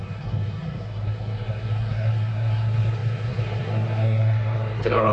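Low, steady engine hum of a motor vehicle, gradually getting louder. A voice speaks briefly near the end.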